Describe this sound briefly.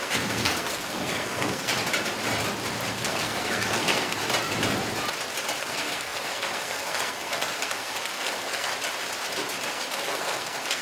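Light rain pattering on leaves and on a pond surface, with drops ticking as they fall from foliage as the shower tapers off. A dove coos in the background.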